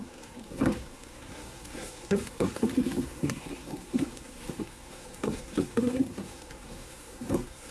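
A spatula stirring corned beef hash in a frying pan, knocking and scraping irregularly against the pan, over a faint sizzle of the hash frying.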